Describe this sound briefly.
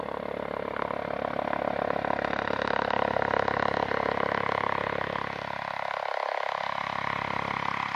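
Five-bladed Airbus H145 D3 helicopter approaching and coming down to a low hover, its rotor and turbine engines running loud and steady.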